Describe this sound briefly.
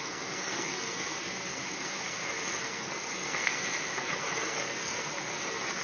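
Caramel popcorn production-line machinery running steadily, the rotating stainless-steel coating drum tumbling popcorn out of its mouth: a constant mechanical drone and hiss with a faint steady whine.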